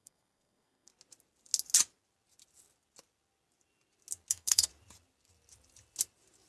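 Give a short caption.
Several short bursts of crackling and clicking as a cordless drill battery pack is pulled apart by hand: paper insulation torn from the cells, and the cells and their metal tabs handled.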